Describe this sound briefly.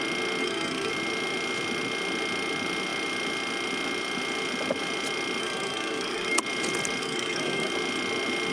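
Steady airliner cockpit noise while taxiing: an even hiss of air and fans with several steady whining tones from the idling jet engines and systems, and a few faint clicks.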